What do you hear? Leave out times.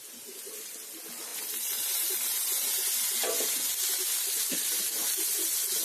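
Onions sizzling in hot oil in a pan while a metal spatula stirs them.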